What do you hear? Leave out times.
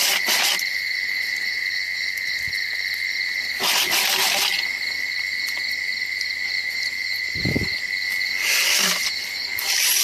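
Night insects, crickets, keep up a steady high trill. Over it come several short bursts of rustling and brushing through dry grass and reeds.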